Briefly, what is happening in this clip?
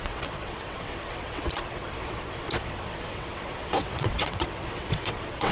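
Small wooden jigsaw puzzle pieces clicking and tapping against each other and the table as they are picked up, shuffled and set in place: scattered sharp clicks.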